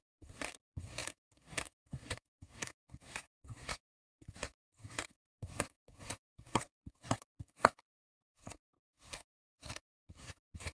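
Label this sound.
kinetic sand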